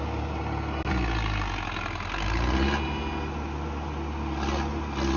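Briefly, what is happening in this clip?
An engine working hard under load to pull a vehicle stuck in mud.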